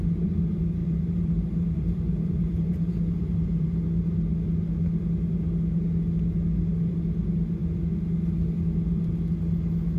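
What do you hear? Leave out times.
Cabin noise of a Boeing 737-800 taxiing after landing: its CFM56-7B engines at idle make a steady drone with a constant low hum over a deep rumble.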